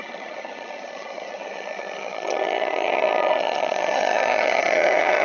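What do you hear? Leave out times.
The sound system of an MTH RailKing ES44AC O-gauge model diesel locomotive (Proto-Sound 3.0): engine and rolling noise running low.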